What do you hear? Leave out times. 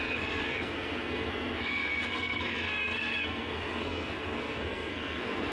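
Cabin noise of a moving city bus.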